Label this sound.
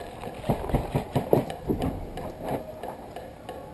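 clicks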